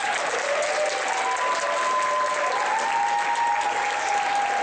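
A school theatre audience bursts into loud applause and cheering, with long held whoops over the clapping.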